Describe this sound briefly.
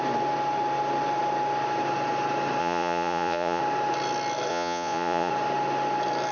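Porter-Cable bench disc sander running with a steady whine, with four short bouts of grinding hiss as the cut end of a piece of steel stock is pressed against the spinning disc.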